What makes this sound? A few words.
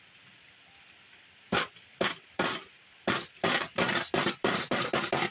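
hammer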